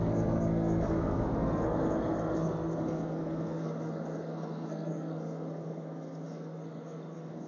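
A motor engine humming steadily and slowly fading away.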